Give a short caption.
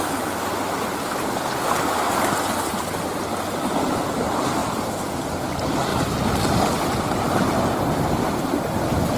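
Sea waves washing against a flat rocky shore.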